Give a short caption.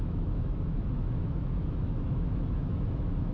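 Steady cabin noise of a BMW X5 E70 3.0d's straight-six diesel cruising at high Autobahn speed: engine, tyre and wind noise blended into one even, low rumble that holds level throughout.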